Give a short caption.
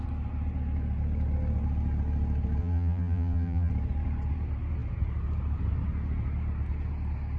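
2020 Chevrolet Corvette Stingray's 6.2-litre V8 idling steadily, a low, even hum heard from behind the car near the exhaust.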